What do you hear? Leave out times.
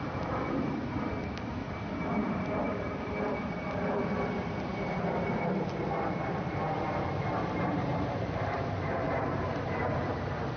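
Jet airliner passing overhead: a steady rumble with engine whine that falls slowly in pitch as it goes by.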